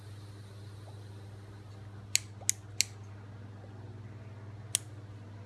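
A lighter clicking as it is struck to light a tobacco pipe: three quick sharp clicks a little past halfway, then one more near the end. Underneath runs the steady low hum of rooftop air-handling equipment.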